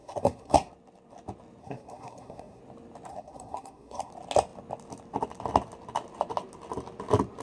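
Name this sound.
oyster shell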